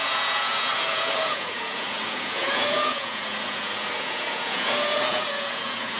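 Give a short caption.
Dyson Big Ball Animal cylinder vacuum cleaner running with a steady motor whine.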